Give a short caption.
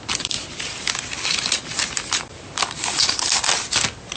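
Paper and card scraps rustling and crinkling as they are handled on a craft desk, in several short bouts.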